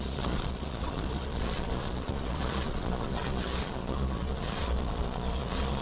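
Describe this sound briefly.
Tunnel car wash heard from inside the car: a steady rush of water spray with cloth wash equipment swishing and slapping against the body, over a low rumble.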